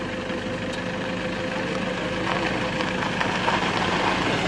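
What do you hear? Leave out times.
Safari jeep engines idling steadily, a low even hum.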